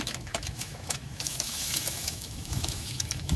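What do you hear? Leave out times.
Plastic vapour-barrier sheet on a car's inner door panel crinkling and rustling as gloved hands press it back onto the sealant.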